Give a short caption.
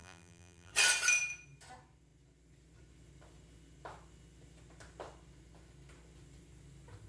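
Kitchen dishes and cutlery clinking and knocking as they are handled at the sink counter.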